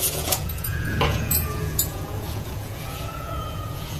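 Curry gravy simmering in an aluminium kadhai on a gas stove: a faint low hum with scattered small pops and clicks.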